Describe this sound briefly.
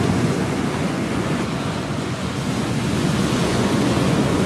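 Sea surf washing onto the shore, with wind buffeting the microphone.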